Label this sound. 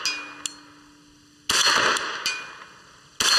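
pistol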